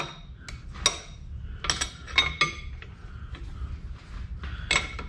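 Steel tools clinking against the steel machine vises and shaft on a milling machine table: about half a dozen sharp metallic clinks, each with a brief ring, three of them in quick succession about two seconds in.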